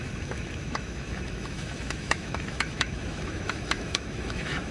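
Chopped tomatoes and onions sizzling in a small frying pan over a portable gas stove: a steady hiss with scattered sharp pops.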